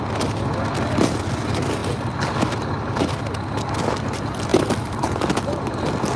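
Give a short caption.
Heavy diesel truck engine idling steadily.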